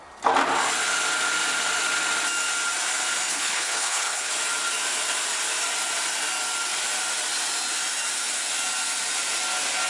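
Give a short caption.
Jonsered band sawmill sawing lengthwise through a squared timber beam to take off a board.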